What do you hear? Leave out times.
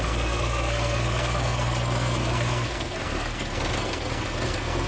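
An engine idling with a steady low drone.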